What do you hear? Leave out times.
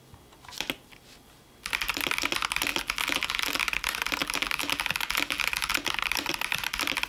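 Typing sound test on an ikki68 Aurora polycarbonate gasket-mount mechanical keyboard with Boba U4T tactile switches. A few single keystrokes come first.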